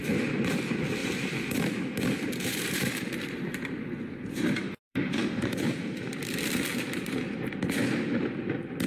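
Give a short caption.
Fireworks going off in rapid succession, a dense run of crackling bangs and sharp reports.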